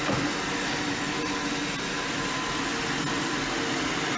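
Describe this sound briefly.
iRobot Roomba 605 robot vacuum running on a hard wooden floor: the steady noise of its vacuum motor and spinning brushes, broken by a few short knocks.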